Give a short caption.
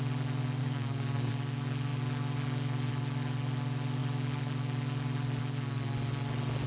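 Steady electric hum of a hexacopter drone's motors and propellers, a cluster of held tones that shifts slightly in pitch a few times.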